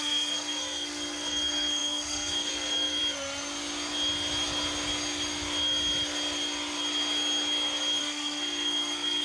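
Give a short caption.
Hart 40V brushless turbo fan blower running flat out in turbo mode: a steady whine over rushing air.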